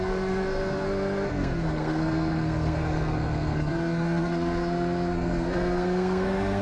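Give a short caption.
Yamaha YZF600R inline-four running through a Two Brothers C2 aftermarket exhaust while riding: the engine note climbs and drops back at each gear change.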